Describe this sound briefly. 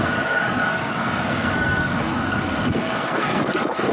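Jet airliner engines at low taxi power, heard as a steady high whine over a rumble as a Delta Airbus A330-300 taxis.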